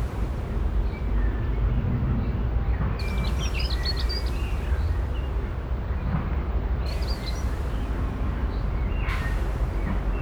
Schönebeck, Essen, Deutschland - essen, schönebeck, train tracks
An den Eisenbahngleisen. Flugzeugüberflug und der Klang vorbeifahrender Züge in der Idylle eines Frühlingsmorgens.
At the railway tracks. A plane passing the sky and the sound of passing by trains.
Projekt - Stadtklang//: Hörorte - topographic field recordings and social ambiences
Essen, Germany, 28 May 2014, ~10:00